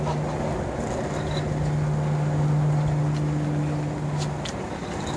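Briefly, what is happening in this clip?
Orange Manx cat purring steadily close by.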